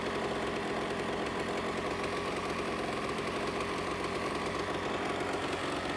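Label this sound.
motorcycle engine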